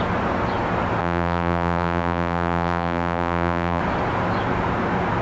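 Steady low hum of a MARC bilevel commuter train standing idle at the platform, its diesel running without change. Faint short high chirps come and go over it.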